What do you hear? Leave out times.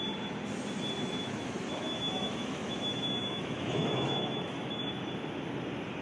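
Moscow Metro train pulling out of the station beside the platform, rumbling and clattering as it picks up speed.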